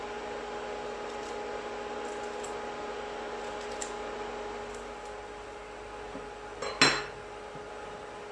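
A metal spoon scraping the skin off fresh ginger root on a wooden cutting board: soft scratching with small ticks that stops about five and a half seconds in, then one sharp clack with a brief metallic ring as the spoon is set down on the board. A steady low hum runs underneath.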